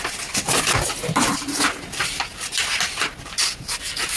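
Large sheet of pattern paper rustling in short, irregular bursts as it is handled and shifted on a cutting mat.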